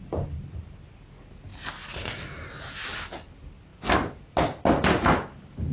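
A sheet of paper handled to clear off loose glitter: a hiss as the glitter slides off the tipped sheet, then about five sharp taps of the paper being knocked to shake off the excess, then a softer rustle.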